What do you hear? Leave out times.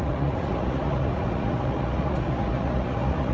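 Steady cockpit noise of an Embraer Legacy 500 business jet on final approach: a constant rush of airflow and engine noise, with a faint steady tone running through it.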